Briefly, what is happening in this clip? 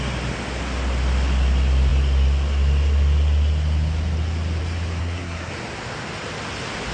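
Muddy floodwater welling up from underground and running across a tarmac road, a steady rush of water.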